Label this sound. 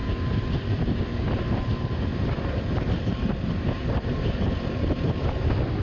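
speedboat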